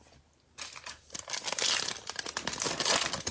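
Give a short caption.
Foil trading-card pack being torn open by hand, the wrapper crinkling and tearing.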